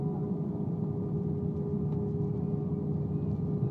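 Cabin noise of an Airbus A320 rolling out on the runway just after touchdown, ground spoilers up: a steady low rumble from the engines and the wheels on the runway, with a constant hum over it.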